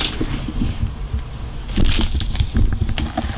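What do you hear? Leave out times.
A front-loading washing machine's plastic detergent drawer being pulled open, with a few knocks and clicks over low rumbling handling noise.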